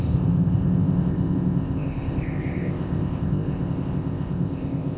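Steady low machine hum with a few faint, short high chirps about two seconds in and near the end.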